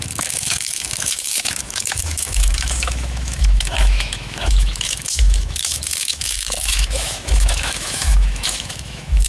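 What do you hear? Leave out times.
Dry twigs and sticks snapping, crackling and rustling as they are broken and stacked by hand, with many sharp irregular clicks.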